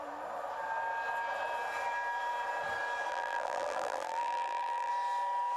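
Peppercorn A1 Pacific steam locomotive Tornado approaching at speed, sounding its whistle in two long blasts and then a brief toot. Near the end a rising rush as the engine draws level.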